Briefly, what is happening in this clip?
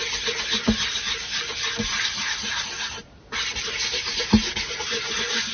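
A dye-soaked pad rubbing and wiping over a guitar's bare wooden top, a steady scrubbing noise with a few brief breaks.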